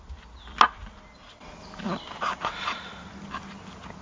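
Knife blade chopping through a mushroom onto a spalted beech board: one sharp chop about a second in, then faint soft cutting and handling sounds.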